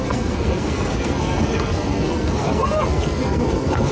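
Steady rush of water with wind buffeting the microphone. A faint voice comes in about three seconds in, and there is a single sharp click near the end.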